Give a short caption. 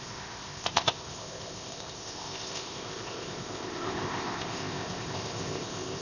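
Bean sprouts and greens sizzling as they are stir-fried in a large, flat, wide wok, with a metal spatula scraping and clicking against the pan.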